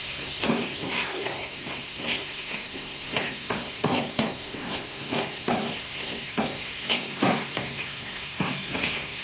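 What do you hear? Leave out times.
Dried meat and tomato sizzling in a frying pan.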